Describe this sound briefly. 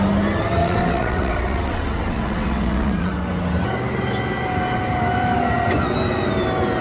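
Caterpillar 990 wheel loader's V12 diesel engine revving up and down in long swells as the loader lifts, tips and digs.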